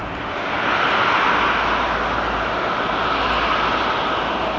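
Jet engines of a Lufthansa Boeing 747-430 (four GE CF6-80C2 turbofans) running, a steady rushing noise that grows louder about a second in and then holds.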